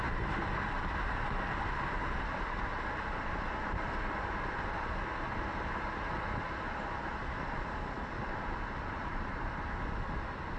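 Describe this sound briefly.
Ford Mustang 3.7-litre V6 with the mufflers deleted, exhaust through 5-inch tips, accelerating hard.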